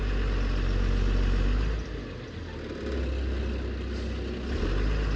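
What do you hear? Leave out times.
Heavy diesel engine running with its load rising and easing.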